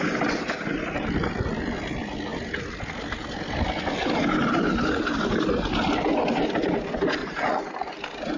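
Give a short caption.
Giant Reign E+ electric mountain bike ridden over a rough trail: tyres rumbling on the ground and the bike rattling and knocking, unevenly loud throughout.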